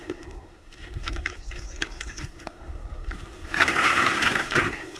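Freshly cut green bamboo canes knocking against each other and their leaves rustling as the canes are gathered into a bundle, with scattered light knocks and a louder burst of rustling about four seconds in.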